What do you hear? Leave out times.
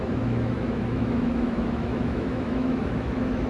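Seoul Subway Line 1 electric train pulling into the platform and braking to a stop behind the platform screen doors.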